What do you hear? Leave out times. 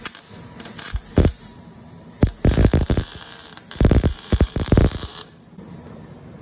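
MIG welder welding steel roll-cage door bars.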